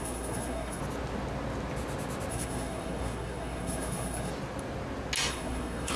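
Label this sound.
pencil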